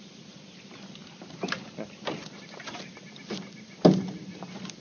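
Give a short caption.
Light knocks and clicks.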